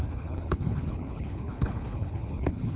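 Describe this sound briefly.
Aerial fireworks display.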